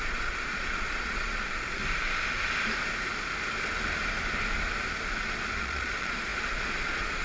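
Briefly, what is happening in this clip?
BMW F650GS adventure motorcycle riding along a gravel road, heard from on the bike: its engine running steadily under a constant rush of wind on the microphone.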